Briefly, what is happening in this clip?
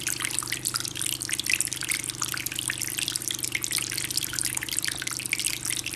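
Water in a bamboo tabletop fountain trickling and dripping as it falls from one bamboo spout into the next and down into the basin, with a steady low hum underneath.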